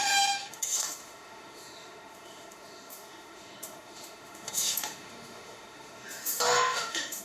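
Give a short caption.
A spatula clatters and scrapes in a kadhai and against a steel serving plate as the cooked shrimp curry is dished out.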